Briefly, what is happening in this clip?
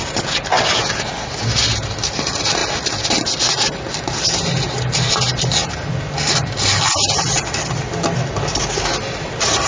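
Origami paper rustling and crinkling as fingers fold it and press it along existing creases, with many small irregular crackles.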